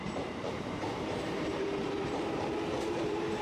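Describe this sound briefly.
ICF-built EMU local train running through the station at speed without stopping. Its coaches pass close by with a steady loud rush and the clatter of wheels over the rail joints.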